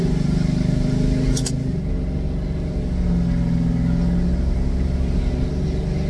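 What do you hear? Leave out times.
Cammed Hemi V8 Ram pickup heard from inside the cab: a deep low rumble with a few light clicks.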